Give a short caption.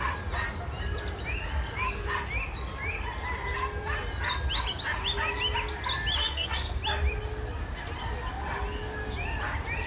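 Emerald dove cooing.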